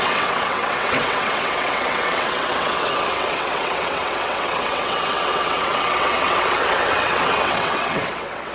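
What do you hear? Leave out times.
MZ775 tractor engine running steadily under load while a rotary tiller works the soil, heard from the cab.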